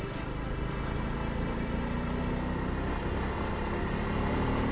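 Motorcycle engine running under way, heard over a steady low rumble of wind on the camera microphone; the engine note rises slightly from about one and a half seconds in as the bike gathers speed.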